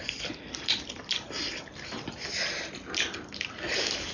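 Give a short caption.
People chewing and biting through chicken wings and noodles: crunchy bites and many short mouth clicks.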